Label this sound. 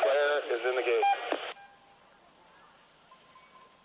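crowd cheering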